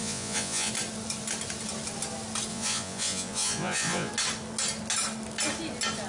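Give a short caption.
Fried rice sizzling on a teppanyaki steel griddle.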